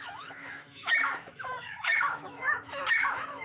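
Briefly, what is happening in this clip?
Grey francolins calling.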